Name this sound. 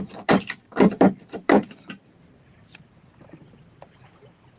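wood chopping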